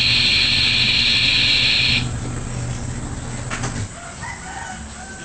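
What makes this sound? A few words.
animal call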